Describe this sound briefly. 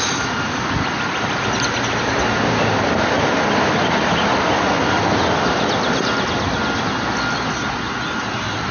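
Steady outdoor background noise.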